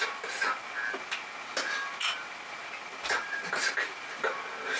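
Irregular soft clicks and taps, about two or three a second at uneven spacing, over a faint steady high whine.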